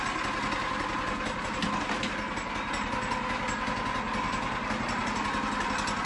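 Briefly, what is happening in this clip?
Small go-kart engine on a Yerf Dog 3203 idling steadily.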